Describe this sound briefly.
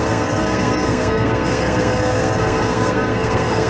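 Spray-booth exhaust fan running with a steady hum, while an airbrush hisses on and off in short bursts.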